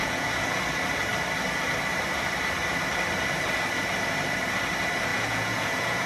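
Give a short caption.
Milling machine spindle running as the cutter machines a hole into an aluminium part.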